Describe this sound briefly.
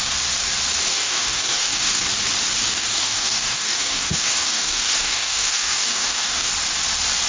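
Beef burger patties sizzling steadily on a griddle plate over a charcoal kettle grill, a continuous high hiss of fat frying as cheese slices melt on top.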